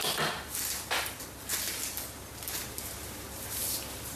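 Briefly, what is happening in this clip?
Knife cutting through the crisp crust of a freshly baked focaccia and a piece being pulled out: a string of short, irregular crunches and crackles.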